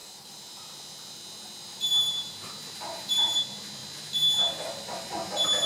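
Richmond traction elevator car travelling up with a steady low hum, and a short high floor-passing beep sounding four times about a second and a quarter apart as it passes each floor.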